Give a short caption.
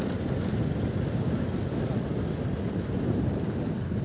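Wind buffeting the microphone: a loud, steady low rumble with no distinct tones.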